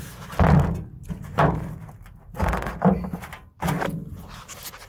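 A series of dull thunks and knocks, about one a second, from a reptile enclosure being handled as its mesh screen lid is set back and closed.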